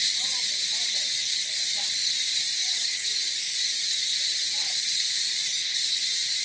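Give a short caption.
Steady, unbroken chorus of insects: a high, shrill buzz that holds level without pauses.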